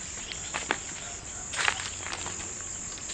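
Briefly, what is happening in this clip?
Steady high-pitched insect chorus, like crickets or cicadas, with scattered footsteps and scuffs on stony soil.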